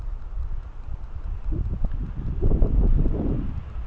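Footsteps on pavement over a low, gusting wind rumble on the microphone. The steps are clearest from about two seconds in.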